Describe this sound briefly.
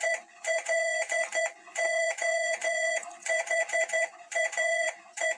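Morse code sent by a Hell Morsegeber paper-tape keyer: a steady tone of about 660 Hz keyed on and off in dots and dashes, at roughly 53 characters a minute, with a few longer pauses between groups, over the fast mechanical clicking of the tape transmitter.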